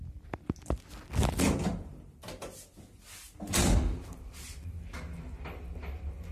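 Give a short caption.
Old block-of-flats passenger lift: sharp clicks and a clatter.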